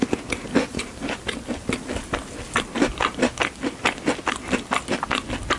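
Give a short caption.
Close-miked eating of a strawberry tart with a pastry crust: biting and chewing.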